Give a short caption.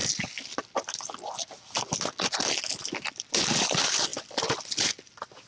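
Cellophane shrink wrap being torn off a trading-card box and crumpled, heard as irregular bursts of crinkling and tearing with short pauses. Foil card packs rustle as they are taken out of the box.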